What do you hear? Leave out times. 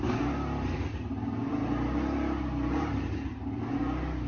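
Suzuki sport quad's engine running after being brought back to life.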